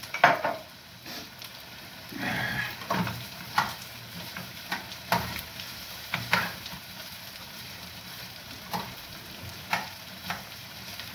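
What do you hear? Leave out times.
Sausage pieces frying in a metal pan with a steady sizzle.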